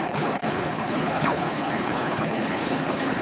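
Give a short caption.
Steady machine hum and air noise of a car assembly hall.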